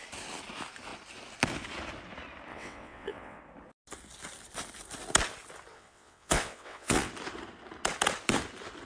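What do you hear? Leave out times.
Consumer firework going off on the ground.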